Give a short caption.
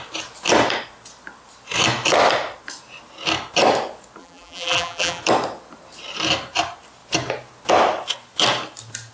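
Hand carving gouge paring walnut.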